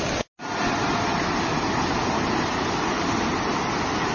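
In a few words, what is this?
floodwater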